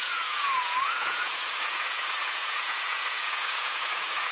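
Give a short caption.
Steady rushing hiss of airflow and jet engines heard inside the cabin of a McDonnell Douglas MD-88 airliner in flight, with faint whining tones.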